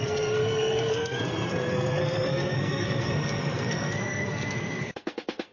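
Electric drive motor and gearbox of a modified Power Wheels ride-on toy car, whining with a pitch that rises slowly as the car picks up speed, with scattered clicks over it. The whine cuts off about five seconds in, followed by a quick run of clicks.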